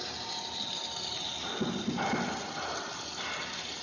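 Corn puff snack extruder line running: steady machine noise with a high whine. A brief louder low rumble comes about two seconds in.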